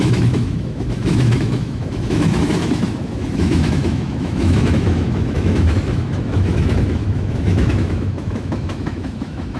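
Double-stack container well cars of a freight train rolling past, their wheels clattering over the track in a regular clickety-clack beat. The sound fades over the last couple of seconds as the last cars move away.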